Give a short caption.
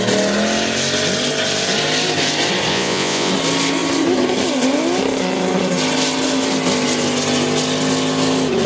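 Turbocharged LS V8 in a Nissan S13 drift car, revving up and down hard as it slides, with tyres squealing. Later the revs are held nearly steady as the rear tyres spin and smoke.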